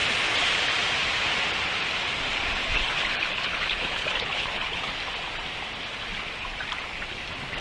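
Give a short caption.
Water poured from a bucket onto the hot coals and burnt clay of a campfire, splashing and hissing into steam as the fire is doused. The hiss dies away gradually.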